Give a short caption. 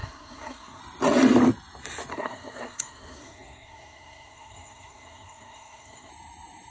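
Small metal clinks as tweezers and silver chain links are handled on the soldering block.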